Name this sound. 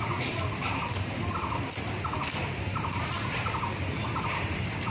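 animal calls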